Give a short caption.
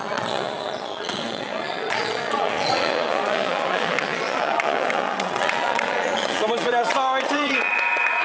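A basketball dribbling on a gym's hardwood floor, with voices echoing around the hall.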